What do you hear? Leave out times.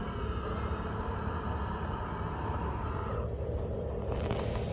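Radio-controlled excavator's electric motors and gearing whirring steadily as the boom and bucket swing and dig, the whine changing pitch as the movement changes.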